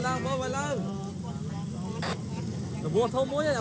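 People talking in Khmer at a roadside, over a steady low hum of road traffic and engines. One short sharp click a little after two seconds in.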